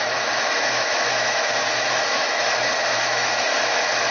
Sound effects > Objects / House appliances
MACHAppl-Samsung Galaxy Smartphone, CU Revlon Hair Dryer, On, Run at Low Speed, Off Nicholas Judy TDC
A revlon hair dryer turning on, running at low speed and turning off.